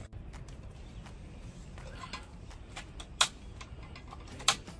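A few sharp clicks and knocks over a steady low background noise, two of them much louder, about three and a half and four and three-quarter seconds in.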